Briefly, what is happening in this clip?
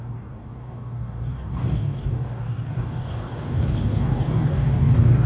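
1950 Chevrolet coupe driving up the road toward the camera.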